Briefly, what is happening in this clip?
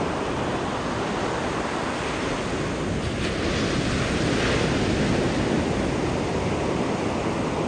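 Ocean surf.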